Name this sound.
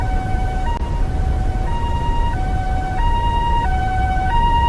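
ambulance siren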